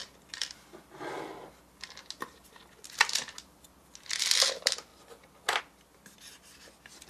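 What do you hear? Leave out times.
Hard plastic parts of a toy popcorn maker being handled: the clear container and red lid are moved about and the lid's centre cap is twisted, giving short scrapes, rubs and clicks in several bursts.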